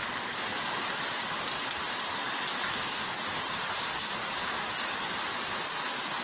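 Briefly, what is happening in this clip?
Heavy rain falling steadily on paving and roofs, an even hiss.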